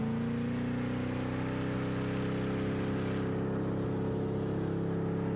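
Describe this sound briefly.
1975 C3 Corvette's V8 engine in a burnout: a low rumble.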